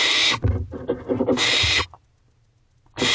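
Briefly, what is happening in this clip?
Barn owlets hissing, which is their harsh food-begging call.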